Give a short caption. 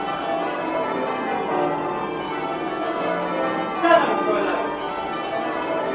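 Christchurch Priory's church bells being change-rung, a continuous even succession of bell strikes at many pitches, heard from the ringing chamber beneath them.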